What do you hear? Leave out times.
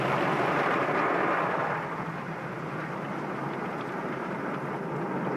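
Water jets and brushes of an automatic car wash spraying and scrubbing over a car, heard from inside the cabin.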